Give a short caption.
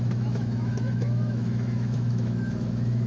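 Miniature park train running steadily, its engine drone steady under the ride.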